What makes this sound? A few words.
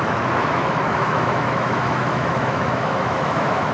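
traffic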